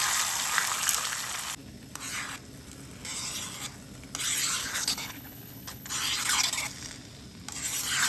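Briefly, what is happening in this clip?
Scrambled eggs sizzling in hot oil in a small camping frying pan while chopsticks stir and scrape through them.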